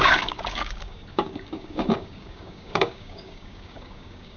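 Water pouring and splashing into an aluminium pressure cooker of mutton for about a second, stopping abruptly. Three short knocks follow, about a second apart.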